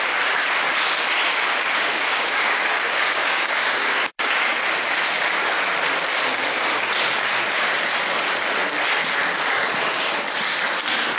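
Audience applauding steadily in a gymnasium, the clapping thinning out near the end. A split-second dropout about four and a half seconds in briefly cuts the sound.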